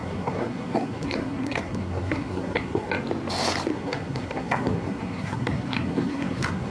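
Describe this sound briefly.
A man quietly eating soft black rice pudding close to the microphone: faint chewing and small wet mouth clicks.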